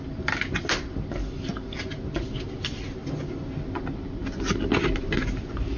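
Oracle cards being handled and swapped by hand: faint rustles and slides of card stock with a few light, sharp taps, the clearest about half a second in and again around four and a half seconds in.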